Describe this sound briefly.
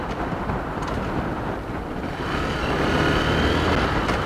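Motorcycle running along at road speed, recorded from an onboard camera, with wind noise over the microphone.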